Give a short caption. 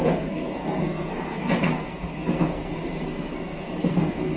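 Kaligung passenger train running along the track.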